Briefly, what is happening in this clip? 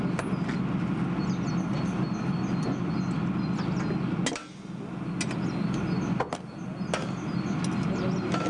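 A vehicle engine running steadily at close range, with light metallic clicks and knocks from a hand tool working the latches of an armoured vehicle's steel stowage bin.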